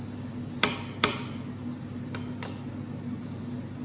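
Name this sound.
spoon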